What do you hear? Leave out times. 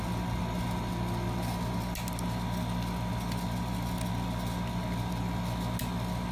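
Small metallic ticks and clicks of tweezers working inside a Schlage A-series cylindrical lock knob, pressing the cylinder retainer pin and turning the tailpiece: a few faint scattered ticks.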